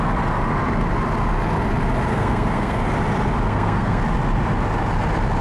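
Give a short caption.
1965 Porsche 356C 1600 SC's air-cooled flat-four running steadily while cruising at freeway speed, heard from inside the cabin together with tyre and road noise.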